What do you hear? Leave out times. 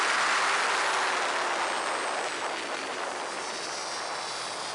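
Ducati 848's L-twin engine running hard at speed under a loud rushing noise.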